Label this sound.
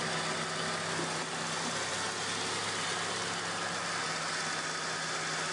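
car engine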